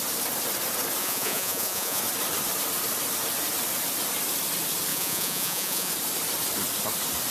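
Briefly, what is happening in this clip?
Rotary glass-bottle washing machine running steadily: water spraying and brush rollers spinning against the bottles, with a faint motor hum underneath.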